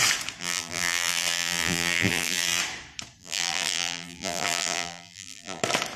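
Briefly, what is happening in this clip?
Broken pieces of slate pencil clattering and crunching in a plastic tub as a hand works through them, in several bursts with short pauses between.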